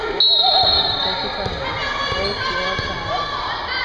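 A referee's whistle blows once, short and shrill, about half a second in, signalling the serve. Then a volleyball is bounced a few times on the gym floor, under crowd chatter.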